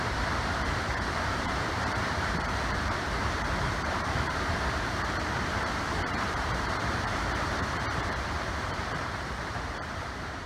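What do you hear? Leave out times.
Floodwater pouring through a dam's spillway gate, a steady loud rush of churning white water.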